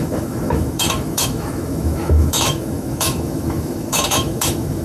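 Wooden rolling pin rolling out a thin momo dough wrapper on a wooden board, giving faint, irregular clicks and knocks.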